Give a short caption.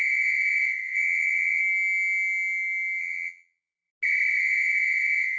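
Sampled whistle from the Orchestral Tools Abacus virtual instrument library, played as three held high notes of about the same pitch.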